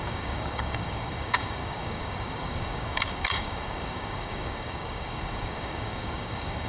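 Metallic clicks of a Ruger 10/22 semi-automatic .22 rifle's action being worked by hand: a few light clicks, a sharper click, then a click and a loud snap with a short ring about three seconds in, like the bolt drawn back and let slam forward. The shooter says the rifle is jamming.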